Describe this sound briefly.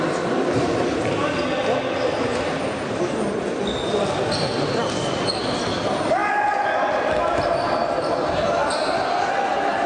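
Futsal play on an indoor sports-hall court: trainers squeaking on the floor, the ball being kicked and bouncing, and players calling out, all echoing in the large hall.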